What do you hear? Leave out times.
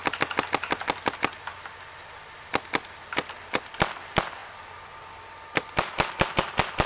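Planet Eclipse Gmek mechanical paintball marker firing sharp shots.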